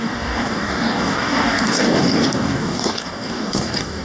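A car passing on the street: a rushing sound that swells to its loudest about two seconds in and then fades. A few sharp rattling clicks come near the end.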